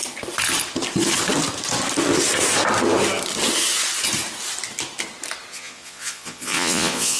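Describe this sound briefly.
Utility knife slitting the packing tape along the seams of a long cardboard box, in irregular scraping strokes, with the cardboard rustling as it is handled.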